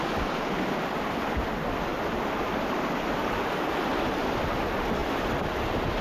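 Whitewater of a river rapid rushing steadily, a dense, even wash of moving water.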